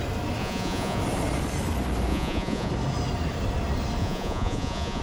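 Cars of a Norfolk Southern intermodal freight train passing close by, loaded with highway trailers: steel wheels run steadily over the rails with a continuous rolling clatter.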